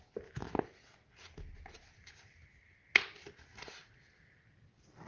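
Scored polypropylene sheet rustling and crackling as it is creased by hand along its score lines, with several soft clicks and one sharp click about halfway through.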